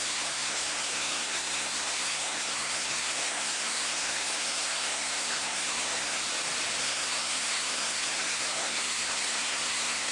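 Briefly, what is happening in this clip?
Small stepped stone waterfall pouring into a pond.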